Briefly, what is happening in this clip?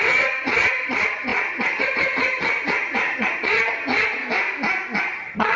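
Coco-and-acrylic mini midget mallard duck call blown by mouth, giving long runs of rapid quacking notes with brief pauses between the runs.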